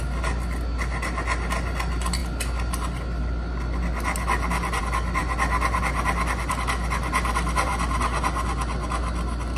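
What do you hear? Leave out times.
Hand tool rasping on wood in continuous scratchy back-and-forth working, as a dovetail joint is cut by hand, over a steady low hum.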